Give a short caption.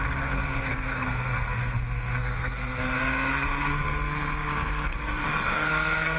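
A motorsport vehicle's engine runs hard without a break. Its pitch climbs and falls back again several times as it accelerates and eases off.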